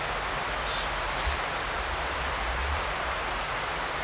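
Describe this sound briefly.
Forest ambience: a steady rushing background noise, with small birds giving short, high chirps again and again.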